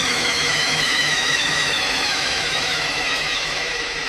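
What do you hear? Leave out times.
Older Parkside 4 V cordless screwdriver (PAS 4 C4) driving a 5x50 wood screw into fir under heavy load.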